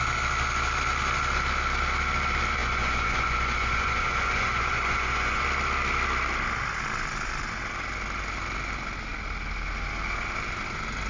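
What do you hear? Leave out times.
Motors and propellers of a small remote-controlled aircraft, heard from its onboard camera: a steady high-pitched buzzing whine.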